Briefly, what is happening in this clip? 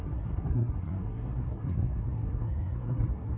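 Steady low rumble inside a vehicle cabin.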